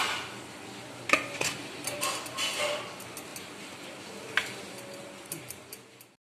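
Kitchen knife cutting soft steamed dough dumplings on a stainless steel plate: a few sharp clicks as the blade strikes the metal plate, with quieter scraping between them. The sound cuts off suddenly near the end.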